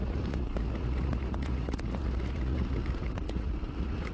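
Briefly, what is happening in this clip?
Motorcycle riding noise on a helmet or body-mounted camera microphone: steady wind roar and engine rumble, dotted with scattered sharp ticks.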